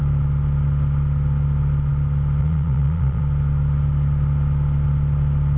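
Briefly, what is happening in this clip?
Cessna 172's engine and propeller droning steadily in flight, one low pitch held evenly throughout.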